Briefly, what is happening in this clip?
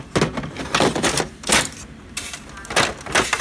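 Plastic clicks, knocks and scrapes from a toner cartridge being handled in the open cartridge bay of an HP laser printer.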